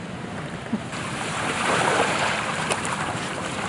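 Steady rushing of small waves on a lagoon beach, growing louder about a second in.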